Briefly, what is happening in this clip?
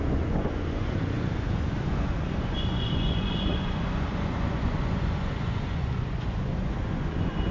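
Wind buffeting on the microphone over steady road-traffic noise, heard from a moving vehicle in city traffic. A few brief high-pitched beeps sound now and then.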